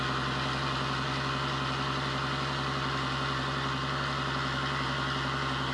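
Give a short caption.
Ferrari FF's 6.3-litre V12 with a Kline full exhaust cold-starting: a short spell of cranking.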